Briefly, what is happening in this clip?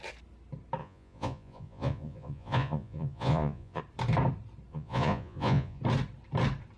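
Knife chopping a bar of dark chocolate on a wooden cutting board.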